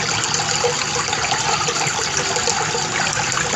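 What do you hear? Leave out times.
Water from a koi pond fountain splashing and trickling steadily into the pond.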